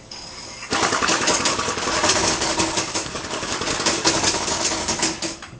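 Small two-stroke string-trimmer engine converted to run on steam, spun over by hand at its flywheel and running fast with a rapid, even beat of exhaust puffs. It starts about half a second in and runs down and stops shortly before the end.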